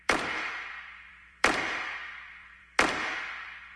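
Trailer sound-design impact hits: three sharp bangs about 1.3 seconds apart, each ringing out and fading slowly.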